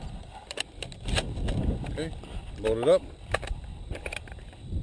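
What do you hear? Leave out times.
Wind buffeting an open-air camera microphone: an uneven low rumble that swells and drops throughout. Sharp clicks and knocks break through now and then.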